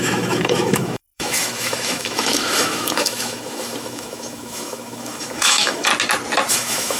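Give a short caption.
Hands handling the metal action of a J.C. Higgins Model 46 .22 rifle: quiet shuffling with light clicks.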